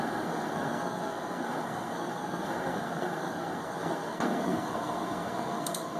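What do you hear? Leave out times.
Steady faint room hiss.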